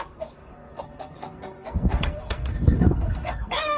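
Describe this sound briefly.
Chickens clucking and calling.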